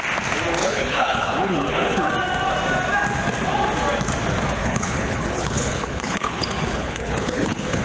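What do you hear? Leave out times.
Basketball dribbled and bouncing on a hardwood gym court amid the chatter of players and spectators in a large hall.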